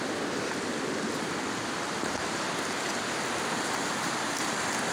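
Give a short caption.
Shallow creek flowing over stones, a steady rushing of water.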